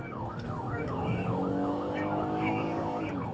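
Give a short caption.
Police car siren on a fast yelp.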